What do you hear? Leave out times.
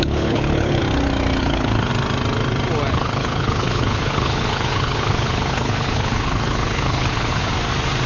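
Small gasoline engine driving a transfer pump runs steadily while liquid fertilizer gushes through a hose into a poly sprayer tank.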